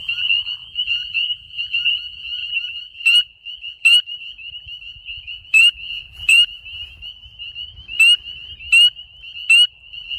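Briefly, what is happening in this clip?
Spring peeper calling.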